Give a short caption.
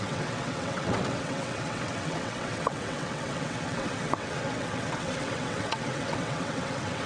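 Chicken and cream filling sizzling in an aluminium pot on a gas stove while a wooden spoon stirs it, with occasional knocks of the spoon against the pot, over a steady kitchen hum.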